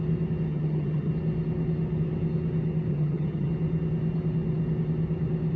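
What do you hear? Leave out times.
Airbus A318-111's CFM56-5B engines idling, heard inside the cabin as a steady drone with a constant low hum, the aircraft on the ground at taxi idle before takeoff.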